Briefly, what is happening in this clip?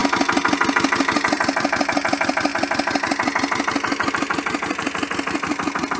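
Lombardini LDA96 single-cylinder air-cooled diesel of a Pasquali two-wheel tractor running steadily with a rapid, even firing beat while working a rotary tiller.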